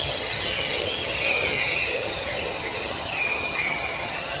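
Forest ambience: several birds calling over a steady hiss, with short gliding whistled notes repeating every second or so and fainter chirps above them.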